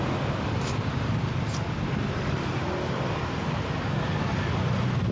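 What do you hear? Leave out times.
Steady street traffic of motorbikes and cars.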